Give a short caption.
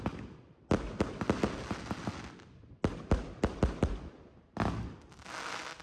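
Broekhoff 200-shot, 1.2-inch assorted fireworks display box (cake) firing.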